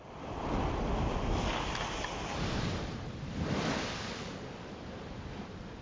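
Heavy sea waves breaking against a seawall, a loud rush of surf and spray with wind buffeting the microphone. The wash swells in, surges about one and a half seconds in and again, strongest, about three and a half seconds in, then settles into a steadier rush.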